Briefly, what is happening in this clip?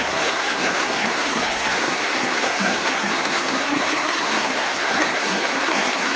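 Water rushing steadily through an opened breach in an old beaver dam of sticks and clay, as the pond held behind it drains down the canal.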